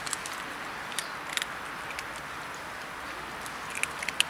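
Cats crunching dry kibble: scattered sharp little crunches over a steady outdoor hiss, coming more often near the end.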